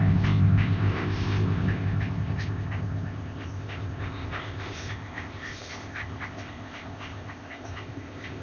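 Shaggy mixed-breed dog panting and moving about, with a few light clicks, over a low steady rumble that slowly fades.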